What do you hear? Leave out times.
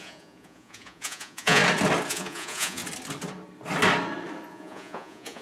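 Foil-covered metal baking pans scraping and knocking against the wire oven racks as they are slid in and out of the oven. There are several separate scrapes and clanks.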